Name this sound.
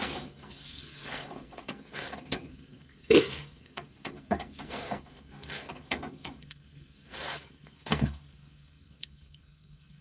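cooking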